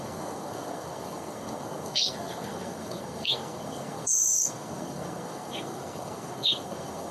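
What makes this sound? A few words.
hummingbird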